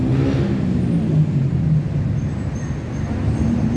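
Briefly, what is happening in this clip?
Street ambience: a steady rumble of road traffic with the indistinct voices of passing pedestrians rising and falling.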